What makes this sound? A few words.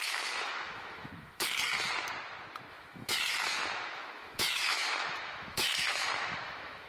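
rifle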